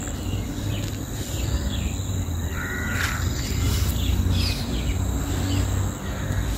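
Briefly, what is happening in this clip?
Outdoor ambience.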